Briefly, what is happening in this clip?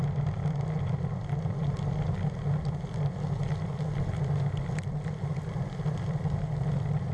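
Steady wind and road noise on a bicycle-mounted camera riding a rain-soaked road: a constant low rush with road-bike tyres running through surface water. A few light knocks from bumps come through.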